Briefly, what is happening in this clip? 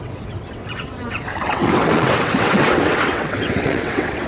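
An African bush elephant bull wading and swimming in a river, water splashing and sloshing around its body.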